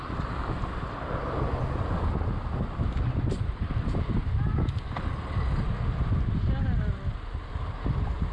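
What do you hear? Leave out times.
Wind rushing over the microphone of a camera on a moving bicycle, with city car traffic passing alongside.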